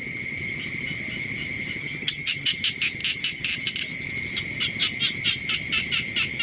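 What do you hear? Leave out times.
Night-time chorus of insects and frogs: a steady high-pitched drone.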